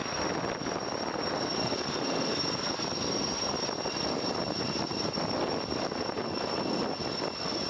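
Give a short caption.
Erickson S-64 Air-Crane heavy-lift helicopter running loud and steady as it hovers and sets down: twin turboshaft engines and main rotor. A high turbine whine sits over the rotor noise and slowly drops a little in pitch.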